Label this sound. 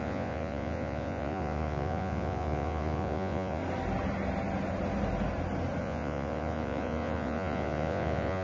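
excavator engine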